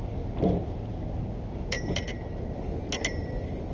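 A dull knock, then two short metallic clinks that ring briefly, about a second apart: fishing tackle striking the pier's metal railing as a small fish is hauled up on a hand line.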